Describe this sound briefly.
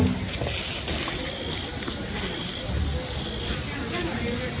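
Insects trilling outdoors at one steady high pitch.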